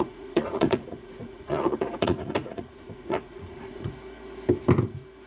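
Adjustable wrench clicking and knocking on a braided faucet supply-line nut and against the particleboard underside of a countertop as the fitting is snugged up and the wrench is taken off: a run of separate sharp clicks and clunks, the loudest near the end.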